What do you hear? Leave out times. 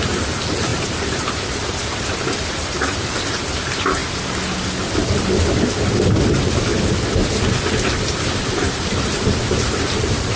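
Steady rain falling, an even hiss with scattered close drops ticking sharply.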